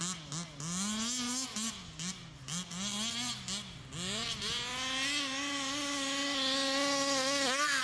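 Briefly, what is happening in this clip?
Small two-stroke petrol engine of a large-scale RC buggy buzzing at high revs.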